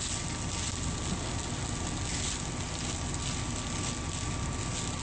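Rice and soy sauce frying in a hot nonstick skillet, a steady sizzle with fine crackles as it is stirred with a spatula.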